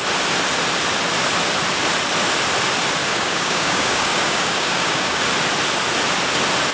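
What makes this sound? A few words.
waterfall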